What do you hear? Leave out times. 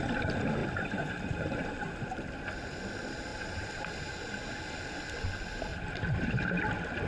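Scuba regulator breathing recorded underwater: a hiss on each inhale.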